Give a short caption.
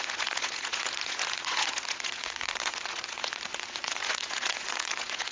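Rain falling, a dense, even patter of many small drops hitting a nearby surface.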